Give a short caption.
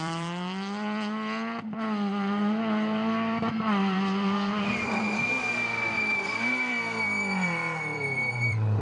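Rally car engines at full throttle, revving hard and climbing through the gears, several cars one after another.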